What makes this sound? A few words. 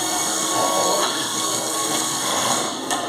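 factory machinery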